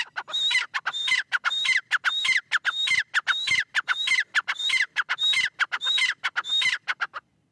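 Gray francolin (teetar) giving its loud ringing call, the same sharp phrase repeated rapidly about twice a second, for about seven and a half seconds before it stops.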